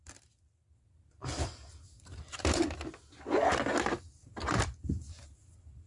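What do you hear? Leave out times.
Plastic exit sign housing being handled: a handful of irregular clicks and knocks of plastic parts with short rustles in between.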